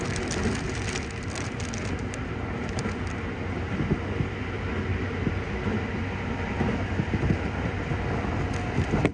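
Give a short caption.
Toei 5500 series electric train running at speed, heard from inside the car: steady running noise of wheels on rails, with a crackling of heavy rain against the train.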